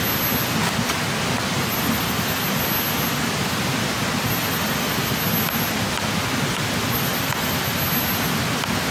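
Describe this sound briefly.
Steady rushing of a river beside a wood cooking fire, with scattered sharp crackles from the burning wood.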